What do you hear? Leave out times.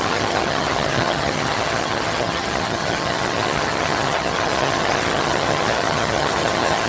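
Heavy rain pouring steadily, a dense, even hiss without breaks.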